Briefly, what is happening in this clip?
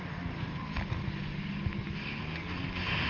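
Jet ski engine running at speed, its pitch rising and falling with the throttle, over the hiss of spray and wind.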